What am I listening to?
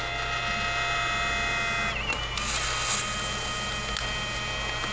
Sound effects > Objects / House appliances
COMCam-Blue Snowball Microphone Fuji Instax Mini 9 Camera, Shutter, Take Picture, Dispense Nicholas Judy TDC
A Fuji Instax Mini 9 camera shuttering, taking and dispensing a picture.
Blue-Snowball, camera, shutter, Blue-brand, take, dispense, fuji-insatx-mini-9, picture